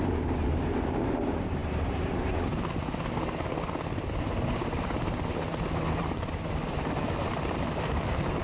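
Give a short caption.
Coast Guard rescue helicopter in the air overhead, its rotor and engines running with a steady, unbroken noise.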